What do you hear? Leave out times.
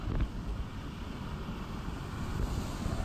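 Water sloshing and splashing around an inflatable ride tube in a water park channel, with short knocks of water close to the microphone.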